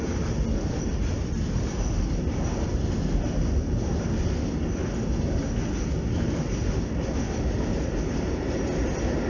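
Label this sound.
freight train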